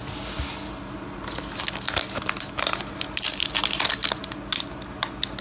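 Foil-plastic Pokémon TCG booster pack wrapper being torn open by hand: after a quiet start, a run of sharp, irregular crinkles and tearing crackles begins about one and a half seconds in, thickest near the end.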